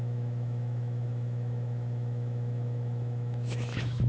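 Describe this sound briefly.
Steady hum with a few overtones from reef aquarium equipment such as the pumps.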